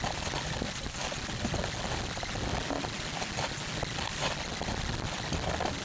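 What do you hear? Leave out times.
Water rushing and splashing along the hull of a wooden rowing boat under way, with scattered clicks and knocks from the oars and sliding seat.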